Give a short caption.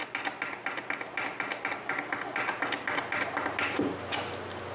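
Small plastic-and-metal parts of a Kossel Mini effector assembly clicking and clattering as they are handled and fitted: a few sharp single clicks.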